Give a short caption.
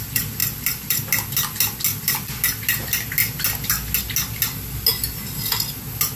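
A metal fork beating eggs and water in a ceramic bowl.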